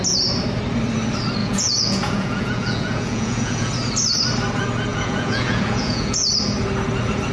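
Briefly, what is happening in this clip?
Caged songbirds, a black-throated laughingthrush and a white-eye, calling.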